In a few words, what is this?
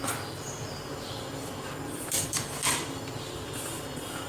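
spoon and bowl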